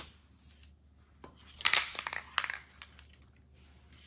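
Crinkling and rustling of a rag being handled in the hands, in short bouts, loudest around two seconds in.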